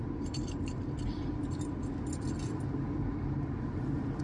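Steady low rumble of a car's cabin, with light metallic jingling and clicks in the first half as metal earrings on cardboard cards are handled.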